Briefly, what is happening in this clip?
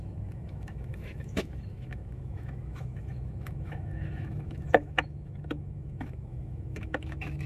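Scattered plastic clicks and clacks from an ATV's airbox, wiring connectors and clips being unclipped and handled during disassembly, with a few sharper knocks, over a low steady hum.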